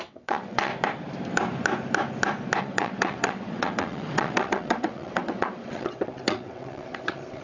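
Wooden knocks and clicks, about three a second, as pine rails are worked into the joints of a table frame, over a steady low hum.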